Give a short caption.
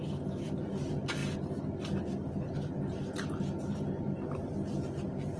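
Eating sounds: scattered soft clicks and smacks of chewing and of food being picked from a small bowl, over a steady low hum.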